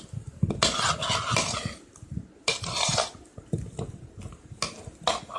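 A spoon stirring and scraping pieces of boiled elephant foot yam in a thick spice-and-flour coating around a ceramic plate, with irregular clinks of spoon against plate.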